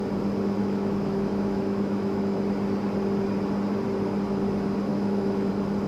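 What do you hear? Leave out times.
Steady low electrical hum with a faint hiss, holding one unchanging pitch.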